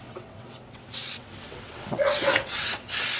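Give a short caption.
Aerosol can of spray adhesive spraying onto the back of a paper template.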